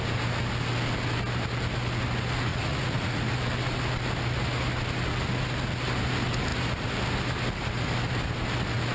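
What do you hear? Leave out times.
Road vehicle cruising at steady speed: a constant low engine hum under loud wind rushing over the camera microphone.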